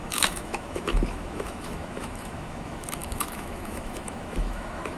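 Biting into and chewing a raw long green chili pepper: faint, scattered crunching clicks, the loudest about half a second in, with more around one second and three seconds.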